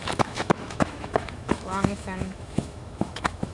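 Footsteps on a gravel road, short sharp steps at about three a second.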